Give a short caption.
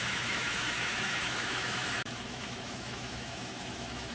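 Marinated chicken pieces sizzling in a hot cast-iron grill pan, a steady frying hiss.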